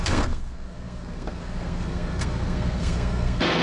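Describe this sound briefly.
Heavy truck's diesel engine running steadily.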